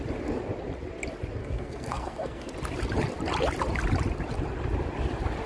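Choppy sea water sloshing and lapping around a wader, heard from a phone held just above the surface, with wind rumbling on the microphone and a few small splashes.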